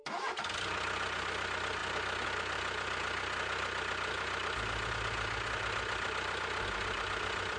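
An engine cuts in suddenly and runs steadily at a constant level. Its low hum shifts pitch about halfway through and again near the end.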